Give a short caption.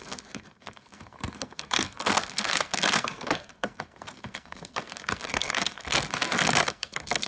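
Clear plastic blister-pack tray being handled and pressed, crinkling and crackling in repeated irregular spells.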